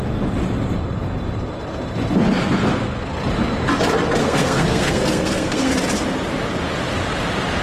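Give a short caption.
S&S El Loco steel roller coaster train running along its track, heard from the front seat as a steady rumble and clatter of wheels on steel rail.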